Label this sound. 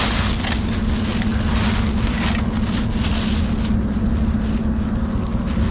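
plastic bag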